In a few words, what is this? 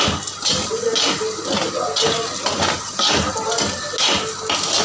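spoon in pan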